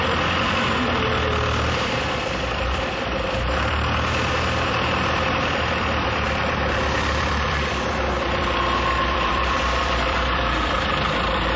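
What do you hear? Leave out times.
Forklift engine running steadily with a deep low rumble while the truck lifts and carries a loaded steel pallet; the engine note shifts slightly a few times.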